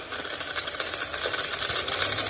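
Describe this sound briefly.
Stick (shielded metal arc) welding on the steel of an excavator bucket: the electrode's arc crackling and sizzling steadily.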